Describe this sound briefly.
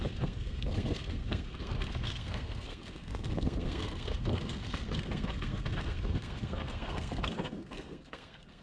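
Wind buffeting the camera microphone on a fast mountain bike descent, with the tyres crunching over dry, rocky dirt and the bike rattling over bumps.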